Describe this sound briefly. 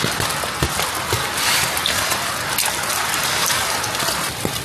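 A few faint, sharp clicks and taps from handling eating utensils and food.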